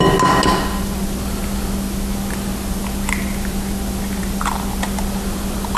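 Eggs being cracked against the rim of a glass mixing bowl: several sharp clinks with a short glassy ring in the first second, then a few faint clicks. A steady low hum runs underneath.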